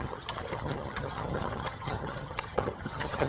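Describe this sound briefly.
Pool water splashing and sloshing steadily as a large dog wades and paddles through it.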